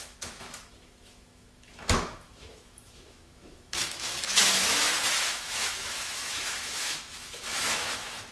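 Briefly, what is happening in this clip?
Groceries being handled and put away: light rustling.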